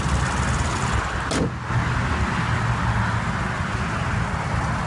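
The hood of a 2014 Lexus GS350 F Sport is slammed shut once, a single sharp bang about one and a half seconds in, over a low steady rumble.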